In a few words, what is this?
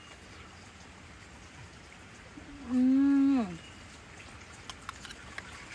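human voice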